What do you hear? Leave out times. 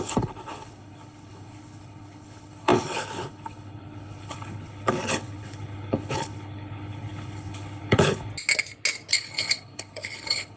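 Kitchen knife slicing a red onion on a wooden cutting board.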